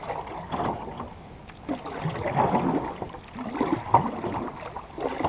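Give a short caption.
Water gurgling and splashing unevenly along the hull of a canoe being paddled across calm water.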